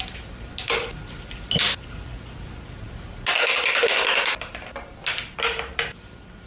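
Small clicks and taps of plastic skincare bottles and caps being handled. About three seconds in there is a crackling stretch of about a second as product is squeezed from a flip-cap plastic tube, then brief rustles of hands on skin.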